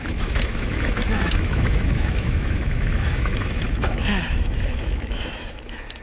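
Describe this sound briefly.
Pivot Switchblade mountain bike ridden fast over a rocky trail: tyres crunch over loose stone, and there are many small knocks and rattles from the bike on the bumps. Wind rumbles steadily on the microphone.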